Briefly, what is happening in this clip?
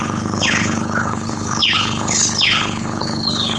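Birds chirping outdoors.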